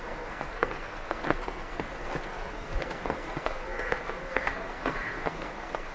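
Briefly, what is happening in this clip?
Steady rain pattering on leaves and ground, a dense hiss full of small drop ticks. Short high calls from some small animal repeat irregularly behind it.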